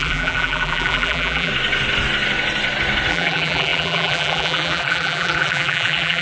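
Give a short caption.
A machine running steadily: a constant low hum with a hiss above it.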